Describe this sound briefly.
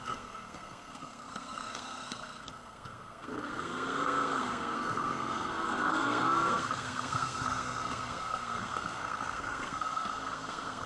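Jawa 250/353 motorcycle's single-cylinder two-stroke engine running.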